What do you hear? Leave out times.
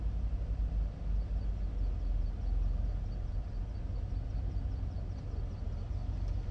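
Car engine idling with a steady low rumble while the car stands still.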